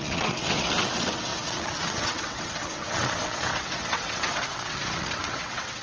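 Gyro-Trac 500HF forestry mulcher head on a CAT compact track loader grinding brush and woody debris at ground level: a dense, continuous crackling and chewing over the loader's diesel engine running hard.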